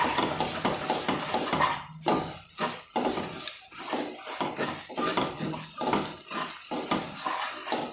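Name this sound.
spatula stirring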